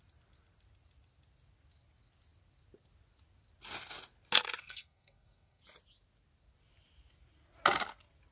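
Rusty tin cans being shifted by hand: a scraping rattle about three and a half seconds in, a sharp metallic clink just after, and another loud clink near the end.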